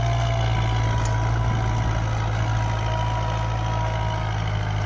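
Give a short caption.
Kubota MU4501 tractor's four-cylinder diesel engine running steadily under load as it pulls a fully opened disc harrow through the soil. It grows slowly fainter as the tractor moves away.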